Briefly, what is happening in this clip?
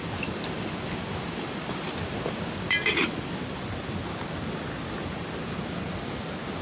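Small enamel cooking pot clinking as it is set down on a camping gas stove.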